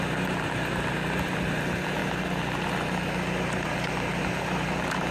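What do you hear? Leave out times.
Steady hum of an idling engine, even and unchanging.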